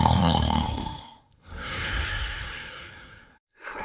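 A person snoring: a loud rasping snore with a low buzz, then a long breathy exhale, and near the end a sigh begins as the sleeper wakes.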